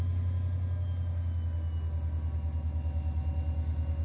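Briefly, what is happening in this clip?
EMD SD40-2's turbocharged 16-cylinder 645E3 diesel prime mover running under load during a load test: a loud, deep, pulsing drone.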